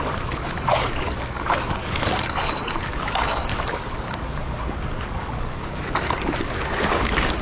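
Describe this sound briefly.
Water rushing and splashing steadily, with a few short, faint high beeps now and then.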